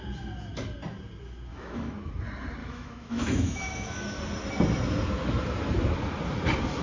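A Keikyu 1000-series train with a Mitsubishi full-SiC VVVF inverter pulling away from a stop, heard from inside the car. About halfway through, the inverter and traction motors set in suddenly, with several thin whining tones at different pitches as it accelerates. A sharp knock from the wheels comes about four and a half seconds in, with another near the end.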